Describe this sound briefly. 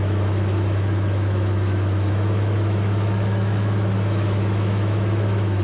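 Diesel engine of a John Deere logging machine running steadily under work.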